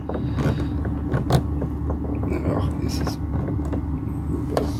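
Small plastic clicks and scrapes as a spring-loaded plastic blind latch is worked into place against a door pillar, over a steady low hum.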